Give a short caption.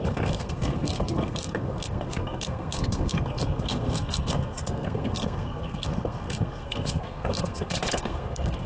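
Hand ratchet wrench clicking in quick runs as bolts on a jet ski's handlebar clamp are worked loose, with metal-on-metal taps and knocks from handling the bars.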